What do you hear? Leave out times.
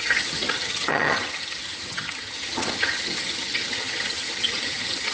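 Battered onion rings deep-frying in grease that is running too hot in a cast-iron skillet: a steady sizzle with small crackling pops.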